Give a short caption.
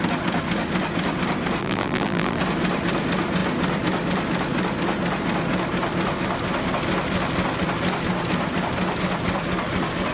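HD190 roll-feed block-bottom kraft paper bag making machine running at production speed: a loud, steady, fast mechanical clatter.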